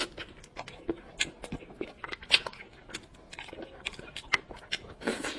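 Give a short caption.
Close-miked eating sounds of soy-braised bullfrog: biting meat off the frog legs and wet chewing and smacking, in many short sharp clicks with a few longer noisy stretches.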